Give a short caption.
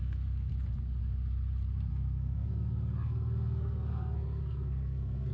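A car engine running close by at low speed.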